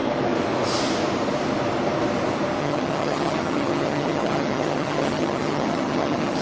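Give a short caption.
Steady hum of hall noise with faint background voices.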